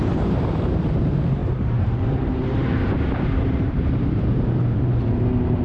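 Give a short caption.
A four-cylinder race car engine heard from on board, revving up and dropping back several times as the car accelerates and lifts, over steady wind and road noise.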